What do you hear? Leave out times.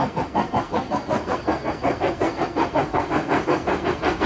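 Rio Grande Southern #20, a 4-6-0 steam locomotive, working with a fast, even beat of exhaust chuffs that grows steadily louder as it approaches.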